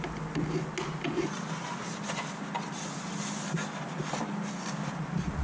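Scattered light metallic clicks and taps of a 5/16 Allen wrench working the main bolt out of a Harley's stock air cleaner cover, at irregular intervals over a low steady hum.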